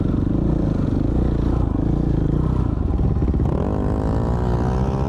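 Dirt bike engine running hard under throttle. About two-thirds of the way in, the pitch climbs steadily as it revs up.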